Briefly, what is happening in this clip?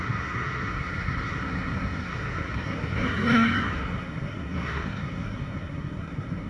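Aprilia RSV 1000 R's V-twin engine heard from the rider's seat on the move.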